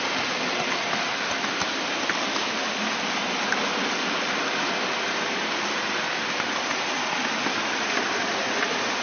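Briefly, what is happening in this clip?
HO scale model train running along its track, heard from a small camera riding on it: a steady rushing noise of wheels and motor.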